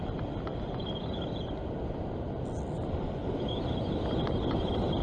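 Wind buffeting the microphone over breaking ocean surf: a steady rumbling rush, with a faint high whir twice.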